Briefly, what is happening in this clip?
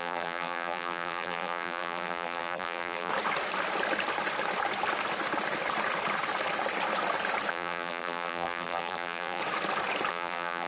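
Small spring creek running over rocks and spilling down a little cascade: a steady trickling, splashing babble.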